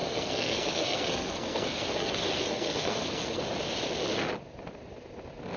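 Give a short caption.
Steady rushing wind noise on the microphone of a camera mounted on a moving vehicle.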